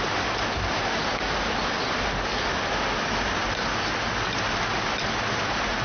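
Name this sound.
outdoor ambience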